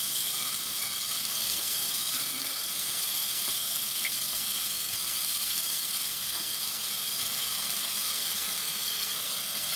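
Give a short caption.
Steady high-pitched hiss of sawmill machinery running, with a few faint clicks.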